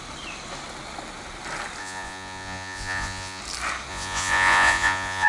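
Garden hose spray nozzle hissing steadily as water jets out. A brief high, rising squeal comes about five seconds in.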